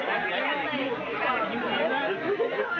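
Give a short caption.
Chatter of several people talking over one another at once, with no single voice standing out.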